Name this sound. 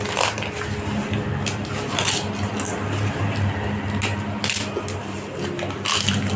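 papad crunching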